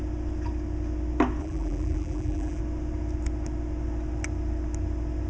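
Steady low hum of room tone with a faint steady tone in it, a short falling squeak about one and a half seconds in, and a few faint ticks later on.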